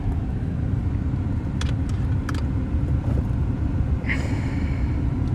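Steady low rumble of a car heard from inside the cabin, with a few faint clicks and a brief hiss about four seconds in.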